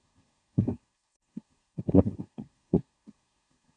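Irregular muffled thumps, about ten of them, close to the microphone, with a loud cluster about two seconds in: handling or bump noise.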